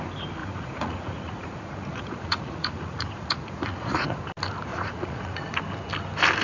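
A person eating close to the microphone: chewing beef and rice, with short wet mouth clicks and a few slurps of broth, the loudest near the end.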